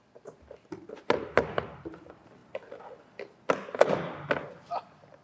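Metal-legged plastic stacking chair being set down and shuffled into place on a hard gym floor: a series of knocks and thuds, in one cluster about a second in and another about three and a half seconds in, each with a short echo.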